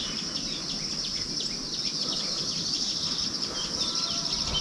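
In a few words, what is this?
insects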